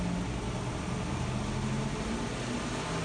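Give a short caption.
Small-block Chevy V8 running on an engine dyno, loud and steady at a held speed.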